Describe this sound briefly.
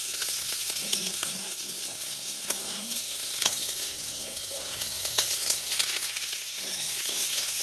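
Pork and strips of tofu stir-frying in a wok: a steady sizzle, with the metal spatula scraping and knocking against the wok.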